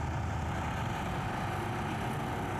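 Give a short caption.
A steady engine drone with a low hum and a constant higher whine over it, running evenly without revving.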